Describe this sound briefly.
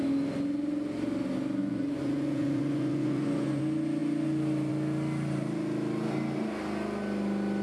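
Whipple-supercharged Chevrolet LS V8 running on an engine dyno, first steady at about 2,200 rpm.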